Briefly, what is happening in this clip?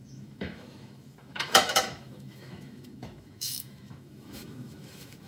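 Steel wrench and socket clinking and rattling on the oil filter adapter bolt of a Jeep XJ 4.0 engine.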